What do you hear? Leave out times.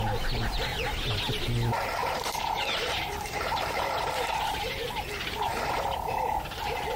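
Wild birds calling in the bush.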